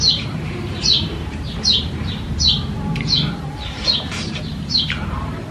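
A bird calling over and over, a short high chirp that falls in pitch, repeated roughly every second, over a low steady hum.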